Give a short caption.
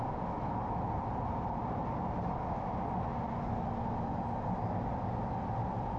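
Singapore MRT train running through a tunnel, heard from inside the carriage: a loud, steady rumble of wheels on rail and running gear with a faint constant hum.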